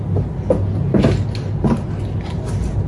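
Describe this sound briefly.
A few short clicks and knocks of small handling noises at a table, over a steady low hum.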